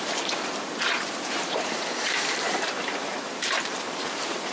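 Dark grapes crushed by hand in a plastic basin to make wine must: faint wet squelches, four in all, about one every second and a quarter.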